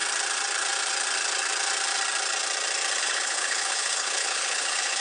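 1906 Fritz Neumeier toy live-steam engine running steadily under steam and driving a pair of old Bing model steam hammers. It makes a dense, even hiss and mechanical clatter with no change in pace.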